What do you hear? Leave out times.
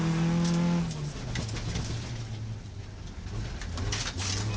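Rally car engine heard from inside the cabin at full speed on a gravel stage.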